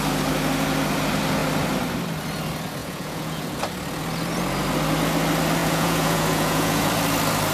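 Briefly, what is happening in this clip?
JCB 3DX backhoe loader's diesel engine running as the machine works, its revs rising and falling several times.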